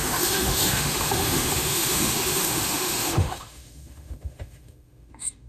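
Kitchen tap running into a steel pot of diced potatoes as they are rinsed by hand, the water splashing steadily. It stops suddenly about three seconds in with a small knock, and a few faint clicks follow.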